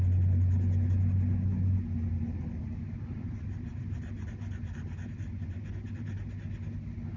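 Felt-tip marker scratching on paper in short repeated strokes as a letter is colored in solid. A steady low hum lies underneath and drops in level about two seconds in.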